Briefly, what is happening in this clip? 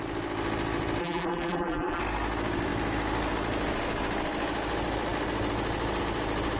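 A 1976 Case 1210 tractor's three-cylinder diesel engine runs steadily while the tractor drives and turns under its own power.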